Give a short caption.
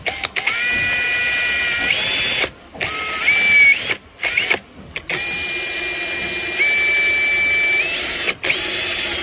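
A spinning twist drill bit boring shallow dimples into a bamboo cup, running with a high whine that steps up in pitch now and then. It comes in short stretches that cut off abruptly.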